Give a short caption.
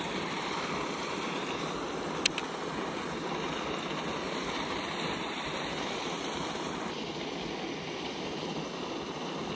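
Steady rush of flowing river water with some wind, its level stepping up or down abruptly a few times.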